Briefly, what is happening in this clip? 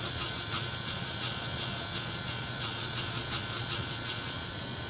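Quantum One permanent makeup machine with a single-needle cartridge buzzing faintly and steadily as its needle shades pigment into latex practice skin.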